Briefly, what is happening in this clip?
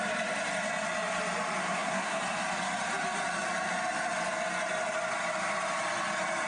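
Steady, loud hiss of steam from a standing steam locomotive.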